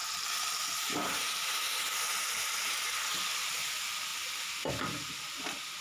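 Hot oil and spice tadka in a kadhai sizzling as pressure-cooked dal and bathua greens are poured in. The hiss grows louder about a second in, then slowly fades, with a few short knocks near the end.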